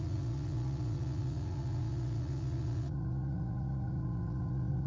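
Mazda RX-7 FD's 13B twin-rotor rotary engine idling steadily, first from the engine bay with a hiss over it, then, about three seconds in, at a slightly higher pitch from the exhaust end. The engine has a failed coolant seal, the fault behind the bubbling coolant and white exhaust smoke.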